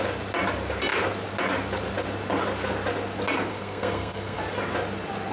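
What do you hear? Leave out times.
Peanuts frying in hot oil in a kadhai, a steady low sizzle, with a metal slotted spoon stirring and clinking against the pan.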